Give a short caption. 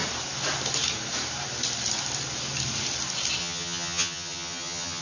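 Someone eating fried milkfish and rice with their hands: scattered soft clicks, taps and smacks of fingers working the fish and rice on a plate, with chewing, over a steady low hum.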